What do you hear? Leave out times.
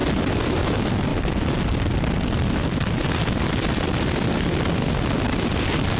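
Abarth 500's turbocharged four-cylinder engine running hard on a track run, loud and unbroken, mixed with heavy wind buffeting on an outside-mounted camera microphone.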